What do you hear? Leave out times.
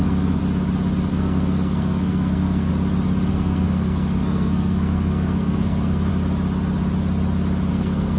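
Miele W4449 front-loading washing machine running mid-wash with water in the drum: a loud, steady low hum.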